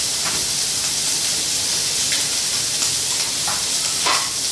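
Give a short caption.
Slices of beef sizzling in a frying pan with a steady hiss, with frequent short clicks and scrapes of chopsticks stirring against the pan.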